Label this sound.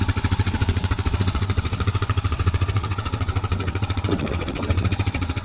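ATV engine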